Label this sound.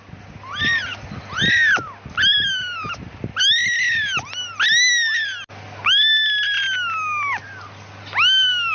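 kitten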